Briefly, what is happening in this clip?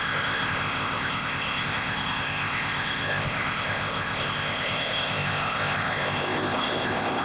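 Twin-engine jet airliner taxiing toward the listener: a steady jet engine whine with several high tones over a broad rush, growing gradually louder as it approaches.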